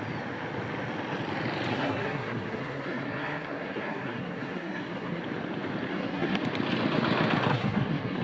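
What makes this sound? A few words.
road traffic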